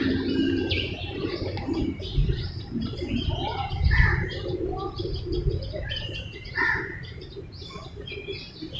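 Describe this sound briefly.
Several birds chirping in the trees: many short, scattered calls.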